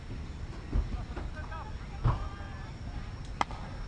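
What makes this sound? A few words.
baseball pitch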